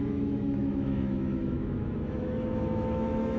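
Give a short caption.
Several sport motorcycles racing through a corner on a track, their engines overlapping and rising and falling in pitch as the riders shift and accelerate out of the turn.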